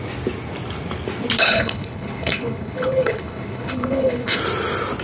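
Metal spoon clinking against a glass bowl of noodle soup, one sharp clink a little under one and a half seconds in and a few lighter taps, with soft eating and chewing sounds between.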